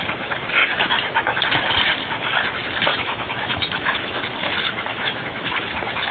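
A pit bull and a chocolate lab–pit bull puppy play-fighting, scuffling on asphalt with many quick short clicks and scrapes.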